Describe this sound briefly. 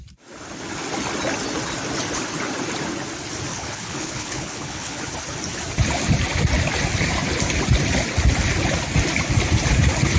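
Steady rush of running water, as of a stream.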